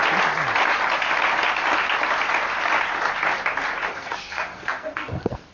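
Audience applause, dense clapping that dies away near the end.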